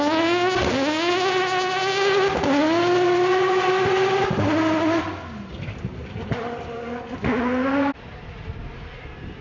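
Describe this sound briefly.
Fouquet Mazda rally car engine revving hard, its note climbing and dropping with each quick upshift as it passes at full throttle.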